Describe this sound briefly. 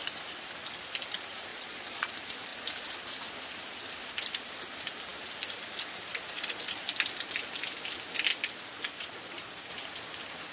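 Steady rain falling.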